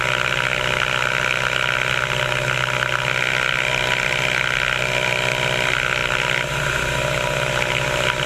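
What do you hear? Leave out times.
A biplane's piston engine and propeller running steadily at cruise power in flight, with wind rushing over the wing-mounted microphone.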